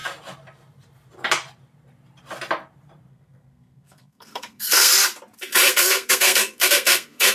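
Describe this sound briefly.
Workshop assembly sounds: wooden strips knocking and clattering as they are handled.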